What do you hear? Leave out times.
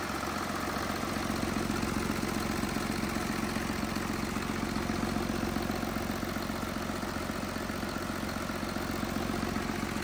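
Mercedes OM 926 LA 7.2-litre inline-six turbodiesel running at a steady idle, out of the truck on a stand.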